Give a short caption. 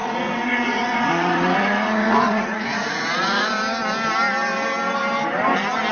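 Several quarter-scale radio-controlled race cars' small two-stroke petrol engines running together, revving up and easing off as they lap, their pitches rising and falling and overlapping.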